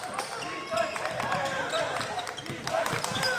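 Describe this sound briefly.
A basketball being dribbled on a gym's wooden court, with sneakers squeaking and players' and spectators' voices echoing around the gym.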